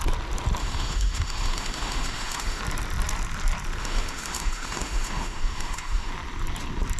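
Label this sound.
wind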